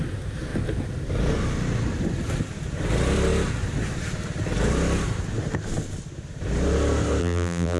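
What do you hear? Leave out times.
Yamaha X-MAX 250 scooter's single-cylinder four-stroke engine running on the move, with heavy wind noise on the microphone.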